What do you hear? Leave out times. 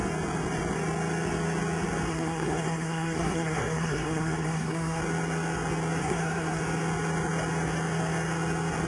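A vehicle engine running at a steady speed while a winch line pulls an overturned 4x4 upright.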